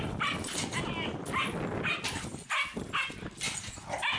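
Dogs barking and yipping in short, separate calls, about eight or nine of them irregularly spaced, as husky puppies and a white dog face each other.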